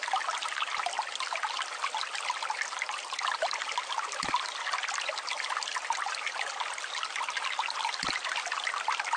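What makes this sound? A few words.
mouse click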